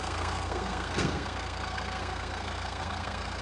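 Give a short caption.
Farm tractor's diesel engine running steadily.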